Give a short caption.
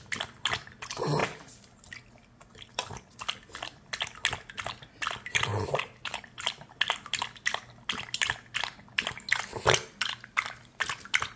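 Small dog lapping water from a stainless steel bowl.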